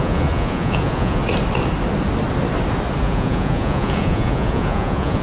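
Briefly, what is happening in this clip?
Steady low vehicle rumble.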